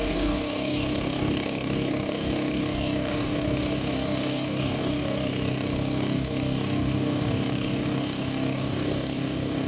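The engine of a long, narrow passenger motorboat running steadily at speed, with water rushing and spraying along the hull. It cuts off suddenly at the very end.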